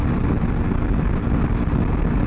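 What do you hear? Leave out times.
Aprilia Tuono V4 Factory motorcycle under way at a steady speed: its V4 engine runs steadily under a heavy, even rumble of wind on the microphone.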